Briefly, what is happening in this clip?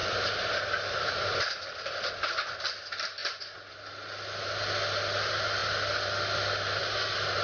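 Demolition excavator running under load, its engine and hydraulics working steadily while its grapple tears at a steel-framed building, with crunching and scraping of metal and debris.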